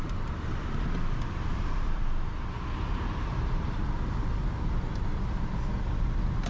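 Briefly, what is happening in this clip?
Inside the cabin of a Ford EcoSport pulling away and accelerating.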